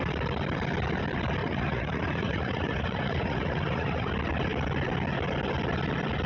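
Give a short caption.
Helicopter cabin noise in flight: the engine and rotor make a loud, steady drone with a low hum, heard from inside the cockpit.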